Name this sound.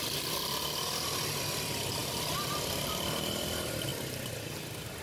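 ATV engine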